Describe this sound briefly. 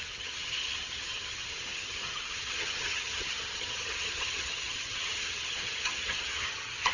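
Ground beef sizzling and frying in a hot stainless steel pot while a wooden spoon breaks up the chunks, with a few sharp taps of the spoon against the pot. The loud, steady sizzle is the sign that the pan is hot enough to brown the meat rather than steam it.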